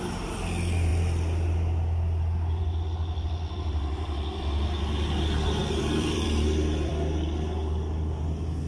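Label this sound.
road traffic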